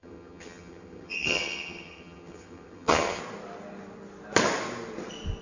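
Badminton rackets striking a shuttlecock three times during a rally, sharp smacks about a second and a half apart, echoing in a large hall.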